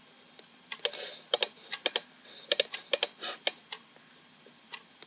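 Irregular sharp clicks of computer input (mouse buttons and keys), several in quick pairs, thinning out to almost nothing over the last two seconds.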